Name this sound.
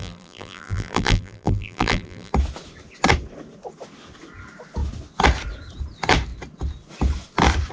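chicken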